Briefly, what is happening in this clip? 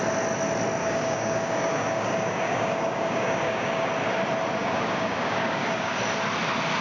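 Jet engine noise from F/A-18 Hornets on a formation takeoff run: a steady loud roar with a high whine.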